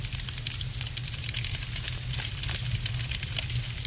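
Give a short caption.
Wood fire crackling in a fireplace: a dense, steady stream of small pops and crackles over a constant low rumble.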